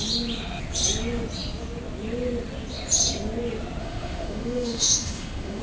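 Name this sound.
pigeon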